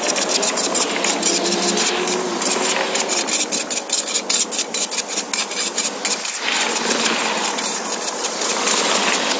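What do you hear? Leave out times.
Steel shovel blade scraping along a concrete sidewalk, in repeated rasping strokes, clearing packed dirt and dried grass out of the crack and edge.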